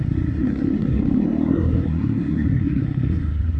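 Honda CRF250 Rally's single-cylinder engine, fitted with an FMF PowerCore 4 exhaust, running at steady revs while riding a dirt trail. Near the end the revs drop and the engine's separate firing beats can be heard.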